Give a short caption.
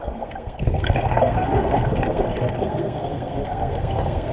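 Scuba divers' exhaled bubbles heard underwater.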